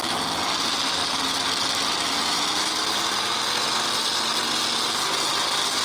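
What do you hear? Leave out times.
Pro stock 4x4 pulling truck's engine running steadily at idle.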